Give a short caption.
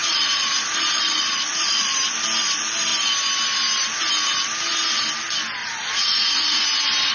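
Angle grinder grinding down the weld built up on the teeth of a steel pinion gear. The motor whine wavers in pitch as the disc is pressed on and eased off, and the grinding hiss keeps breaking off and starting again.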